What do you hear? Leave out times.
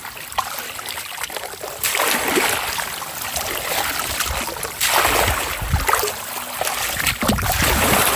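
Shallow marsh water sloshing and splashing in irregular surges as a woven bamboo basket is scooped and dragged through the water and weeds by someone wading.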